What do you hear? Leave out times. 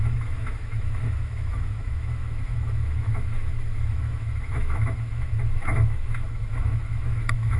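Low, muffled rumble of an off-road 4x4 driving slowly over a rough dirt trail, with occasional knocks and rattles as it goes over bumps.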